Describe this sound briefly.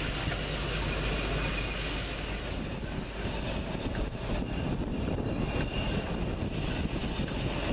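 A diesel locomotive engine idling in a railway yard.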